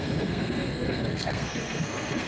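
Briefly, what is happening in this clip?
Water and wind hiss around an inflatable boat on open sea, with scattered short clicks and knocks at uneven spacing.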